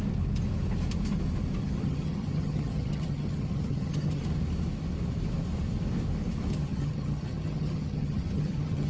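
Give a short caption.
Car engine running with a steady low road rumble, heard from inside the car as it drives down a steep concrete road.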